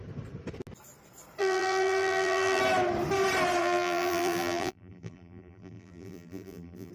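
Train horn held for about three seconds, loud and steady, dropping slightly in pitch partway through, then cutting off suddenly. Before and after it comes the rumble of a train running on the rails, with scattered clicks.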